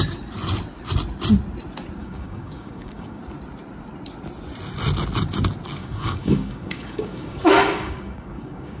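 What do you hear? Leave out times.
Metal spoon scraping and digging through crunchy chocolate-coated crispy balls in a plastic jar, with scattered clicks and rattles as the pieces shift.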